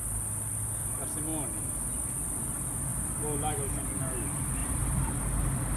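Steady, high-pitched chorus of insects such as crickets in summer meadow grass, with a few faint voices and a low rumble underneath.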